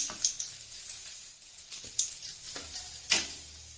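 Appalam (papad) frying in hot oil in a kadai, with faint scattered crackling, and a few clinks and scrapes of a steel slotted spoon against the pan.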